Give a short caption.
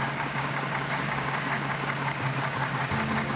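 Truck engine running steadily, with a rapid, even beat.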